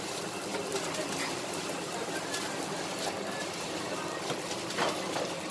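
Steady machine hum of commercial kitchen equipment, with faint background chatter and a few light clicks.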